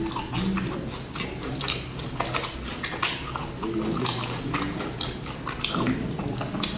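Close-miked chewing of a crisp sesame-coated chocolate sandwich cookie, a run of short crunchy clicks, with another bite taken near the end.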